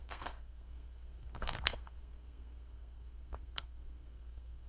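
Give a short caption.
Plastic wrappers of Tim Tam biscuit packets crinkling as the packets are handled, in irregular crackles.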